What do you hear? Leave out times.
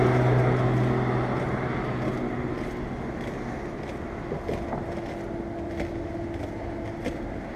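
Skateboard wheels rolling steadily on a concrete sidewalk.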